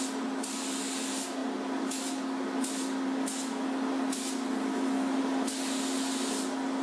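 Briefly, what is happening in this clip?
Gravity-feed paint spray gun hissing in repeated on-and-off bursts as the trigger is pulled for each pass, spraying paint onto metal trim moldings. A steady low hum runs underneath.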